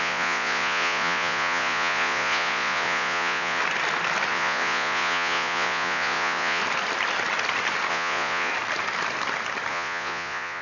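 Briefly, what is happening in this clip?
Audience applause.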